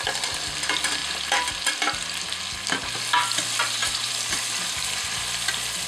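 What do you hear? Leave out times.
Diced onion and peppers sizzling in hot olive oil in a stainless steel pot, stirred with a wooden spoon that scrapes and knocks against the pot.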